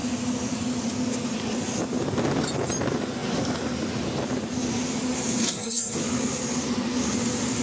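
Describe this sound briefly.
Truck engine and tyre noise heard from inside the cab while driving on a wet road.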